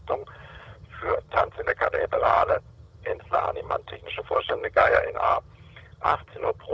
theatre st. gallen
automatic daily announcement about schedule for shows and rehearsals.
recorded june 30th, 2008.
project: "hasenbrot - a private sound diary"
Saint Gallen, Switzerland